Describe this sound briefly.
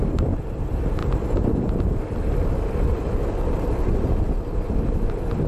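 Wind rushing over the microphone of a moving motorcycle, a dense low rumble with road and engine noise underneath, and a few small clicks or rattles.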